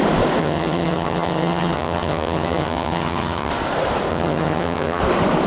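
Shallow surf washing up over sand, a steady noise of breaking wash, with wind buffeting the microphone.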